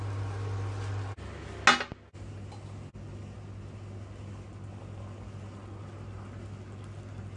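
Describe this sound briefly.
Steady electrical hum while food is stirred in a frying pan on an induction hob.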